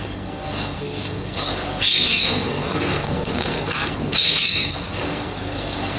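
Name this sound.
pouring seed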